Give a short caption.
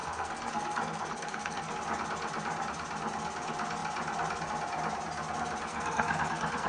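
Homemade model steam engine running fast and steady, a rapid mechanical chatter with a hiss of escaping steam.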